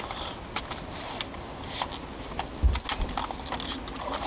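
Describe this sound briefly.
Scattered light clicks and knocks of a landing net and fishing gear being handled aboard a boat.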